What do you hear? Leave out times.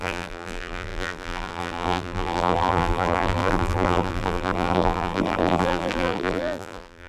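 Mountain bike descending a rocky, loose-stone dirt trail: tyres crunching over stones, with the bike and chain rattling and knocking over the bumps.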